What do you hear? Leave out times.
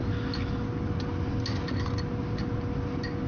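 Carrier two-stage gas furnace starting on a call for heat.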